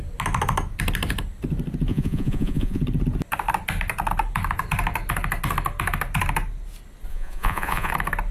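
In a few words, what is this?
mechanical keyboard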